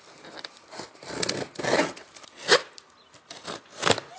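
Scissors slicing through the packing tape and cardboard of a box, with rasping scrapes and a few sharp snaps, the loudest about two and a half seconds in and two near the end.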